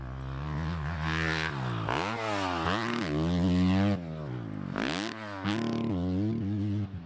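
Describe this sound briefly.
A KTM four-stroke motocross bike's engine revving up and falling back again and again as it is ridden hard around a dirt track, with abrupt cuts between takes.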